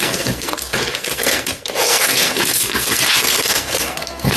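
Plastic courier mailer bag crinkling and tearing as it is pulled open by hand, in irregular bursts, busiest and loudest around the middle.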